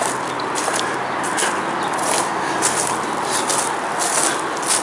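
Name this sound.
footsteps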